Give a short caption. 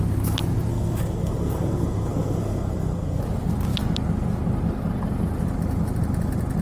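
Forklift engine idling steadily.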